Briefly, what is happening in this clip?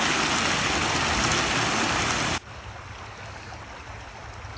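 Creek water spilling over a small concrete ledge, a steady loud rushing.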